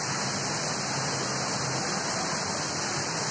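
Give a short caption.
Very heavy rain pouring down in a steady, dense hiss onto pavement and trees.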